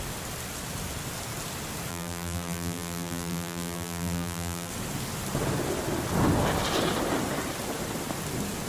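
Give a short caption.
Steady rain falling through the trees, with thunder.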